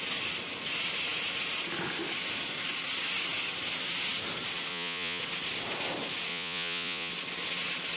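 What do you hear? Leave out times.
Engine of a Challenger light-sport aircraft running steadily on the ground.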